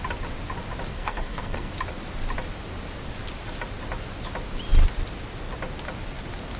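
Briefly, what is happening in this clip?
Small birds feeding at a seed feeder: a steady run of light pecking and scratching clicks on the seed and feeder.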